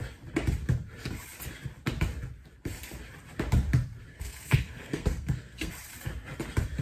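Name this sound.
soccer ball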